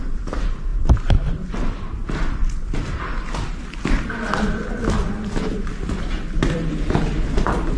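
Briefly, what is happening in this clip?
Steady footsteps walking along the floor of a salt-mine tunnel, with a few louder knocks among them and faint voices in the background.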